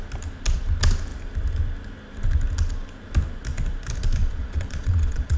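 Typing on a computer keyboard: irregular keystroke clicks with dull low thuds under them.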